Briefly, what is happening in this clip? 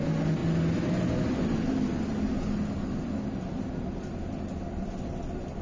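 City bus heard from inside: engine running with a steady low rumble.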